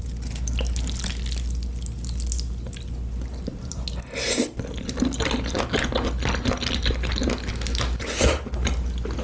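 Close-miked wet, sticky eating sounds: a stream of fine mouth clicks and smacks from chewing, with two louder bursts about four and eight seconds in, over a steady low hum.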